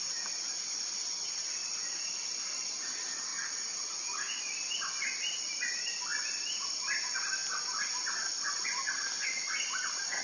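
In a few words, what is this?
gerygone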